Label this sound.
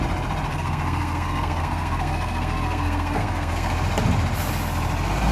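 garbage truck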